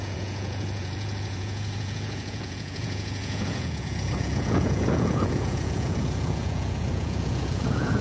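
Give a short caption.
Engine of an open roll-cage off-road buggy running with a steady low hum.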